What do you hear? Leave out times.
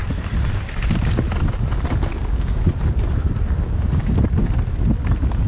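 Mountain bike ridden fast down a dirt singletrack: wind buffeting the GoPro's microphone under a steady tyre rumble, with frequent clicks, knocks and rattles from the bike over roots and rocks.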